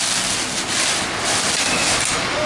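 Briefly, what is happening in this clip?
Plastic wrapping crinkling and rustling as it is handled around a small manual die-cutting press, with sharp clicks and knocks from its metal parts.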